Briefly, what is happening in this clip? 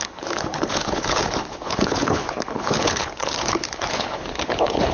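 Plastic wrap and cardboard packaging rustling and crinkling in irregular spells as parts are handled and pulled from a shipping carton, with a few louder bursts of handling.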